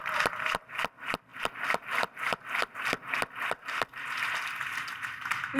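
Hand clapping close to the microphone, single sharp claps about three a second for about four seconds, giving way to softer, fainter applause just before speech resumes.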